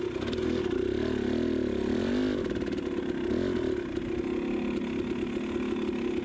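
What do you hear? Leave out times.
KTM 300 two-stroke dirt bike engine running under way, its pitch rising and falling over and over as the throttle is worked.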